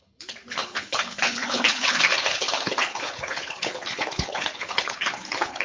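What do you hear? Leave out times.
Children's voices briefly.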